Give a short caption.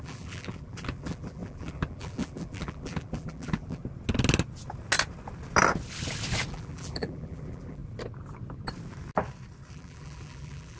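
Steamed egg cooking in a black earthenware pot on a gas stove, with a steady low background and scattered small clicks and taps.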